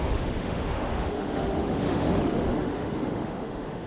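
Surf breaking and washing up a sandy beach, with wind buffeting the microphone. The wash swells a little about halfway through.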